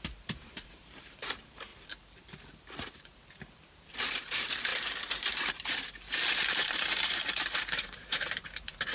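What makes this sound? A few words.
paper bag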